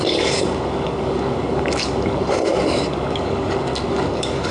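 A person slurping a mouthful of soup from a cup in the first half-second, then quiet chewing with a couple of small mouth sounds.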